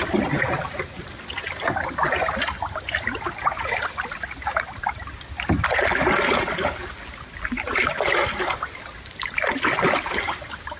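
Kayak paddle dipping and pulling through still water in a slow stroke every two to three seconds, with splashing and dripping from the blades between strokes.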